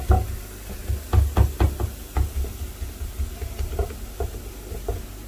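Fingertips patting and pressing semolina harcha dough flat in a frying pan: a run of irregular soft knocks and thumps that stops about five seconds in.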